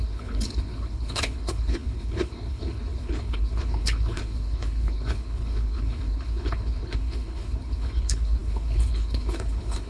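A person chewing and eating close to the microphone: scattered small clicks and crunches, over a steady low hum.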